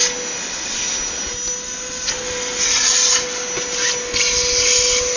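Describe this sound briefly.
Vacuum cleaner running steadily, its hose nozzle worked over a car's floor carpet, with several short, louder hissing rushes as the nozzle is drawn across the carpet.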